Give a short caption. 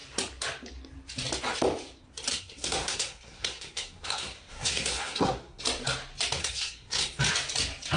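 A dog and a cat play-fighting on a wooden floor: rapid scuffling and clicking of claws on the boards.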